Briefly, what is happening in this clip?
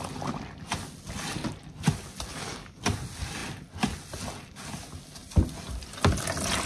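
Large sponges soaked in sudsy dish-soap water being squeezed, kneaded and wrung by hand in a basin.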